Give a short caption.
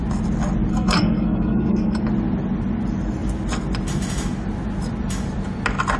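A small plastic keystone jack being handled and turned over in the fingers against a wooden desk: scattered small clicks and scrapes.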